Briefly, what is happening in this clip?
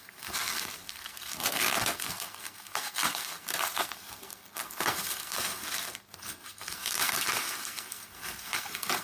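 Plastic wrapping and packing material crinkling and rustling in irregular bursts, with foam packing peanuts shifting and a few sharp crackles.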